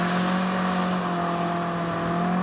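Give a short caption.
Nissan S15 Silvia engine held at high, nearly steady revs through a burnout.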